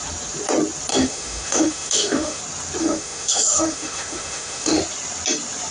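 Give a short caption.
Steel spoon stirring shredded cabbage and potato in a metal kadai.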